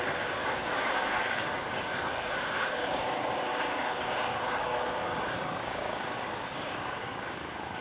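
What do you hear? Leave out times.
Airbus H135 T3 twin-turbine helicopter with a Fenestron shrouded tail rotor, hovering and setting down on a helipad: steady rotor and turbine noise that gradually eases in level as it settles onto the pad.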